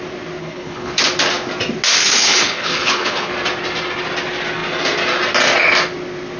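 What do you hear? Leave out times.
A cat batting a small toy ball around an acrylic shower tray: bursts of rattling knocks and skittering as the ball hits and rolls across the plastic, mixed with the cat's paws scrabbling.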